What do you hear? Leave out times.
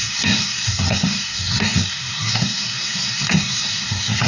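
Kitchen knife cutting zucchini on a wooden cutting board.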